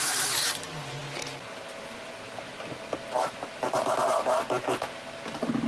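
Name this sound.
power drill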